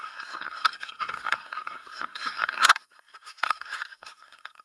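Close handling noise from an action camera being taken down and moved: scraping and rubbing against its casing with many sharp clicks, loudest just under three seconds in, then a few scattered clicks.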